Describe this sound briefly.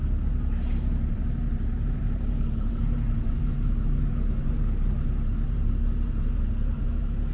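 City bus engines idling close by with a steady low rumble.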